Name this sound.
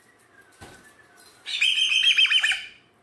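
cockatoo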